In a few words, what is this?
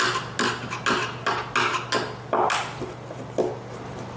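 furniture parts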